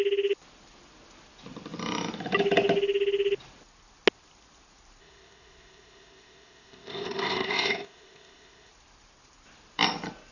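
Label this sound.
telephone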